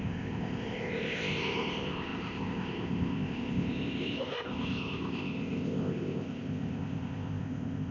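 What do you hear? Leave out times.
Road traffic passing close by, cars and motorcycles: a steady engine hum with tyre hiss that swells and fades as vehicles go by.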